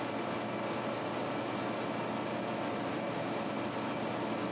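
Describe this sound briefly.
VC999 QS8 K8 automatic belt vacuum chamber packaging machine and its conveyor running: a loud, steady mechanical hum with a hiss over it.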